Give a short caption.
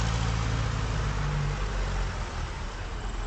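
Farm tractor engine running, its speed rising and falling several times as it works.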